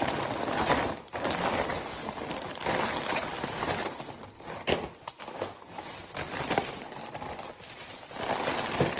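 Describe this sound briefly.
A thin plastic shopping bag rustling and foil snack bags crinkling as the packets are pulled out and handled, in irregular bursts.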